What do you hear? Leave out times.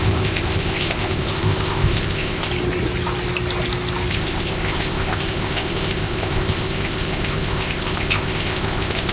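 Steady rain falling, a continuous hiss dotted with many small drip and patter ticks, over a steady low hum.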